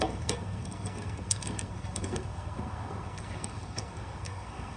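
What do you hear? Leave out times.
Screwdriver turning a screw into a heavy-duty replacement plug housing: scattered small metal clicks and ticks from the tool and plug.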